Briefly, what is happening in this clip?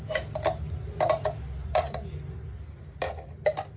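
Metal spoon knocking and scraping against a vegetable chopper's container and a plastic bowl as chopped salad is scooped out.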